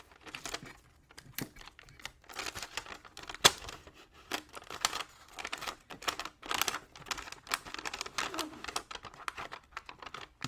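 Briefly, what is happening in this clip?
Blue masking tape being handled and pressed down.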